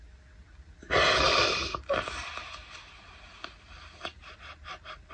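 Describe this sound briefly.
A woman crying softly.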